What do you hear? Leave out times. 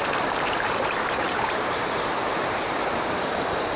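Steady rush of flowing river water.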